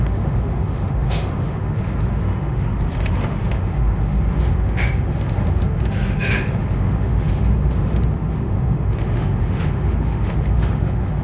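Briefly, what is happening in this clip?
Steady low rumble with scattered light clicks and metallic clinks from a budgie climbing and tugging at lettuce inside a wire cage.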